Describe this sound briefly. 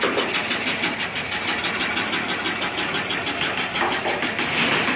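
Scroll saw running and cutting a curve through a wooden board, its blade driven rapidly up and down by a reciprocating wooden arm. The result is a steady mechanical sound with a fast, even rhythm.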